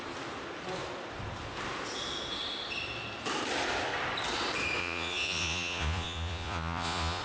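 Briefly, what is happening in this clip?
A squash rally: the ball hit by rackets and smacking off the court walls at irregular intervals, with many short, high squeaks from shoes on the court floor, echoing in the enclosed court.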